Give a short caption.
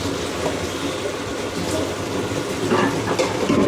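A pan of sardines and a pot of tomato sauce cooking on a stovetop, giving a steady hiss.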